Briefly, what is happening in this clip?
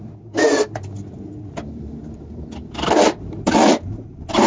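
Cordless drill-driver driving wood screws through a 2x6 into 2x4s, run in short trigger bursts: about a dozen brief whirs with a motor whine.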